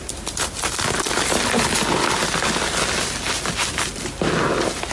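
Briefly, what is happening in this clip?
Hands crushing and crumbling dried, reformed gym chalk into a bed of loose chalk powder.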